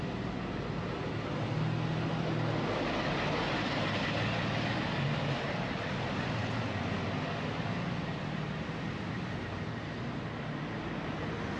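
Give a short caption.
Town street traffic: a steady hum of cars on the road.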